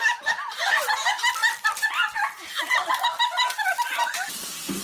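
People laughing hard in quick, repeated high-pitched bursts, which stop about four seconds in.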